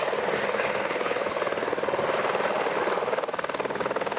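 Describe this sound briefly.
Turbine helicopter hovering and manoeuvring low overhead: steady rotor and engine noise.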